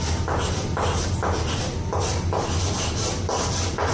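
Chalk scratching on a chalkboard as a line is written by hand: short, faint strokes, roughly two a second, with brief gaps between them.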